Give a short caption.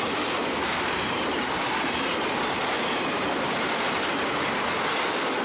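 Freight train cars rolling past, a loud steady rumble with the wheels clicking over the rail joints.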